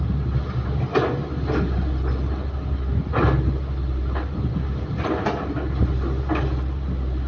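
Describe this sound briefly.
Kobelco hydraulic excavator's diesel engine running steadily as it digs earth and rock and loads a dump truck, with repeated sharp clanks and thuds of the bucket and of soil and stones dropping into the steel truck bed.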